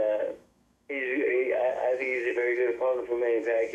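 A man speaking over a conference-call telephone line, sounding thin with no highs, with a short pause about a second in.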